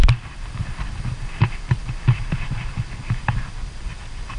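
A loud thump at the very start, then faint, irregular knocks and low thuds on the hull of a clear kayak, the kind made by a paddle shifting and water slapping against the boat.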